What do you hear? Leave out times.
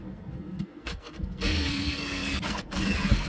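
Cordless drill boring through a steel pipe.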